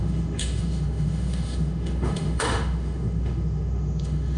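Small handling and mouth sounds as a glass of cola is lifted and sipped: a few faint clicks and one sharper click about two and a half seconds in, over a steady low hum.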